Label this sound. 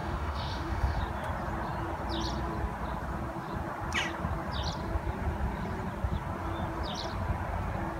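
bird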